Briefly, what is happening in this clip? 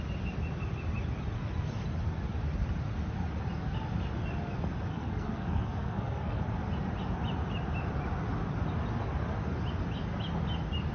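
Evening outdoor ambience.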